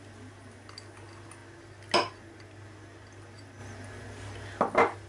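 Sharp clinks of china, a small bowl knocking against a ceramic pie dish while sweetcorn is scattered from it: one about one and a half seconds in and two in quick succession near the end, over a low steady hum.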